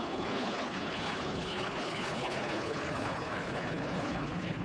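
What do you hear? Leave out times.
Bombardier Global 6000 business jet taking off, its two rear-mounted Rolls-Royce BR710 turbofans at take-off thrust.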